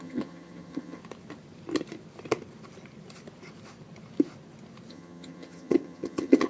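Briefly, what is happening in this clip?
Chocolate Lab / Weimaraner mix licking and chewing crunchy peanut butter out of a large plastic jar.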